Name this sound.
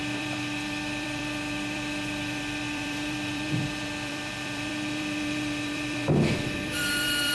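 steriliser door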